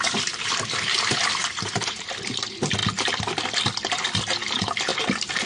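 Water streaming from a hose into a plastic basin, splashing steadily as the basin fills.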